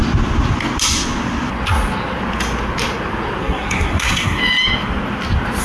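Handling noise: a few sharp plastic clicks and knocks as an RC transmitter and a foam model plane's wiring and connectors are picked up and moved, over a steady background noise.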